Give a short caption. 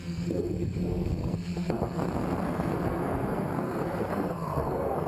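Tricopter in flight, heard from its own onboard camera: wind rushing over the microphone together with the hum of the motors and propellers.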